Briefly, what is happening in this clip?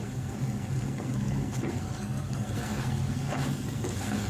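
A spoon stirring and scraping vegetable oats upma in a nonstick pan, with a few light knocks of the spoon against the pan, over a steady low hum.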